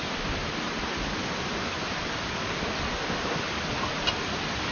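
Steady rushing of a waterfall and rocky stream, an even hiss, with a couple of soft knocks near the end, likely footsteps on the dirt trail.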